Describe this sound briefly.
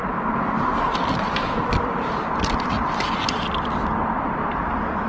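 Steady background hiss in a quiet room.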